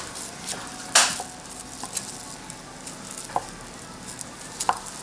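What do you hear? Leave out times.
Food sizzling as it cooks, a steady hiss, with scattered clicks and knocks of kitchen utensils.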